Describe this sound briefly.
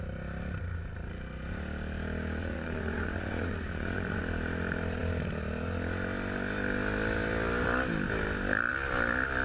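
2008 Yamaha YZ450F's single-cylinder four-stroke engine running under way on sand.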